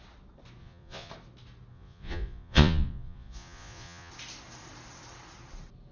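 A door shutting: a couple of light clicks, then one loud thud about two and a half seconds in, followed by a steady hiss lasting about two seconds.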